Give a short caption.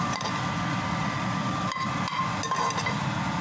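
Metal kitchen tongs clinking and tapping against a nonstick frying pan and a metal sheet pan as crab meat is lifted and laid onto the tray: a dozen or so light, irregular clicks. A steady hum runs underneath.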